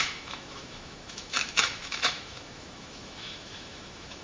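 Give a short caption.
A sheet of paper being handled and torn in two along a fold, heard as short, scattered crackles and rips in two clusters.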